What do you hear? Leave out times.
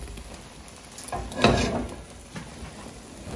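Wad of paper towel rubbing across a nonstick frying pan, wiping out excess melted butter.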